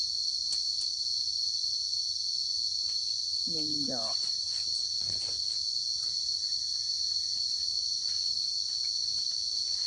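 A steady, high-pitched chorus of forest insects droning without a break. Faint rustles of footsteps in dry leaf litter come now and then.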